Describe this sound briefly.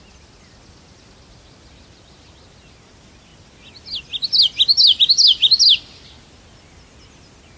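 Birds singing.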